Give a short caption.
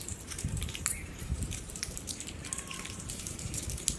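Food cooking in a pan: irregular small crackles and clicks over a low rumble.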